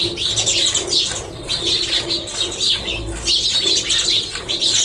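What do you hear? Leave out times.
A dense chorus of many small birds chirping and chattering without a break.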